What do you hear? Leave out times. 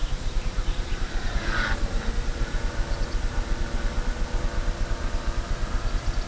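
Blade 300 X electric RC helicopter in flight, its motor and rotor whine holding a steady pitch.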